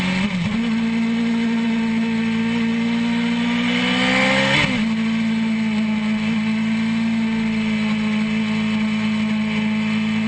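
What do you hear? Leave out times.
Suzuki GSX-R1000's inline-four engine under hard acceleration, its pitch climbing and dropping sharply at two quick upshifts.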